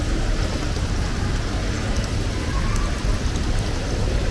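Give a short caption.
Indoor water feature: a column of water falling into a steel basin, splashing steadily, over a steady low rumble.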